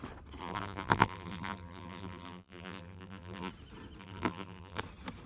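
An old coffee bag crinkling and rustling as it is pulled over a guava on the branch. There are sharp crackles about a second in and several more near the end.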